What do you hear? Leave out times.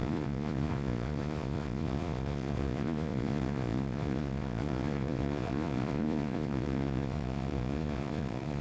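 Interior of an MTR M-train electric multiple unit pulling out of a station and gathering speed.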